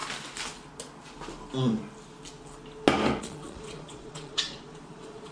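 Aluminium drink cans set down on a wooden table and handled, a few sharp knocks and clinks, the loudest about three seconds in.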